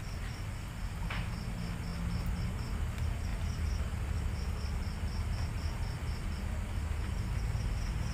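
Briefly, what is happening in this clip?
Night insects chirping.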